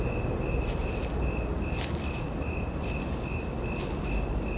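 Cricket chirping steadily in a high pulsing trill, about two and a half chirps a second, over a low night-time hiss, with a few sharp ticks scattered through.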